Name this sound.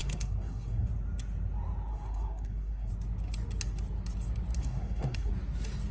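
bolt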